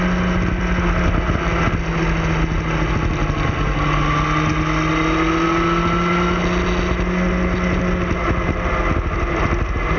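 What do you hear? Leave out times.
Sport motorcycle engine running at steady revs under way, its pitch dropping and climbing again a few times as the throttle changes through the bends, over a constant rush of wind and road noise.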